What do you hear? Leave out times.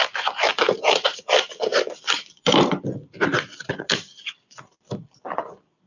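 Scissors snipping through a sheet of heat transfer vinyl on its plastic carrier, with crackling and rustling of the sheet as it is handled.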